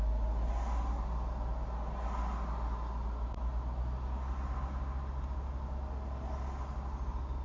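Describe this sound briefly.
Road and traffic noise from a car driving in traffic: a steady low rumble from the car itself, with other vehicles swishing past now and then.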